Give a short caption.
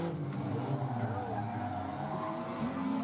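Engines of several mini figure-8 race cars running and revving together, their pitches rising and falling as the cars accelerate and slow around the track.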